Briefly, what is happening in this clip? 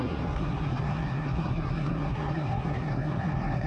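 Ford Super Duty pickup's engine idling steadily as the truck reverses slowly toward the trailer hitch.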